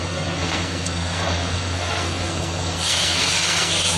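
Cat 320C excavator's diesel engine running steadily as the hydraulics swing and raise the boom carrying the Log Max 5000 harvester head. A loud hiss joins about three seconds in.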